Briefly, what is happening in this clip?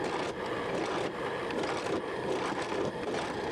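Bench drill press running and boring into a block of wood with a loud, steady noise.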